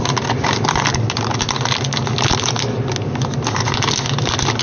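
Clear plastic wrapping crinkling and crackling in irregular bursts as hands pull and fumble at it to get a small phone adapter out.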